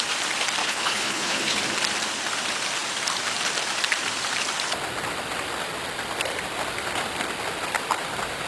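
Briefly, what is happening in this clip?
Steady rain falling.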